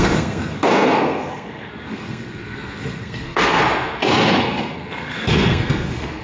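Pitched baseballs popping into catchers' mitts five times, each sharp pop trailing off in an echo.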